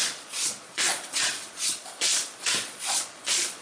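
A deck of oracle cards being shuffled by hand, the cards swishing against each other in a steady rhythm of about two to three strokes a second.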